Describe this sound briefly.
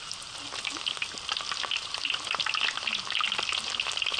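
Batter-coated shrimp deep-frying in a wok of hot oil: a dense sizzling and crackling.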